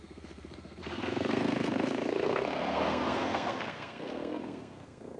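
Motorcycle engine running and revving hard, its pitch rising and falling, loudest about one and a half seconds in, then easing off with a second, smaller rise near the end.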